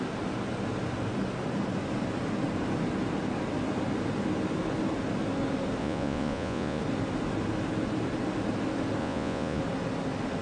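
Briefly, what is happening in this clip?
Pickup truck driving, heard from inside the cab: steady engine and road noise with a faint engine hum that drifts a little in pitch.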